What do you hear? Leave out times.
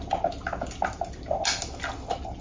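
A utensil stirring thick pudding in a metal mixing bowl, scraping and tapping against the bowl in many small, irregular clicks.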